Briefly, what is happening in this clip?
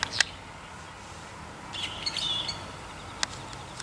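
Bird chirping in two short bouts of quick, high notes.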